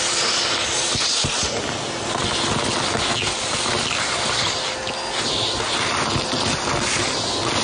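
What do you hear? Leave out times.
Vacuum cleaner running with its wand in a pile of sequins, glitter and confetti on carpet: a steady rushing hiss with many quick clicks and rattles as the pieces are sucked up the tube.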